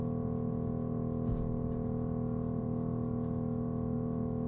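Silo blower fan running steadily with a kind of loud, even drone that fills the silo. A brief scrape from a pitchfork in the haylage comes about one and a half seconds in.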